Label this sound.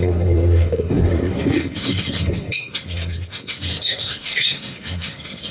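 parrots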